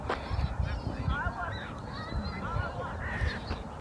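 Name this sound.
goose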